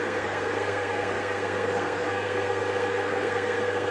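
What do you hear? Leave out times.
A motor-driven lac-bonded corundum grinding wheel running with a steady hum, and a steel blade held against it grinding with a bright hiss.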